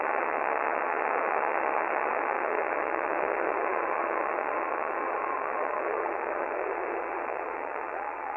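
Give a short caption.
Shortwave radio static: a steady, muffled hiss.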